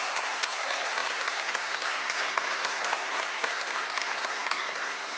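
Audience applauding, many hands clapping steadily and fading away near the end.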